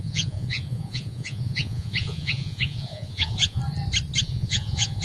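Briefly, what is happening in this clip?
Yellow-vented bulbul nestlings begging for food.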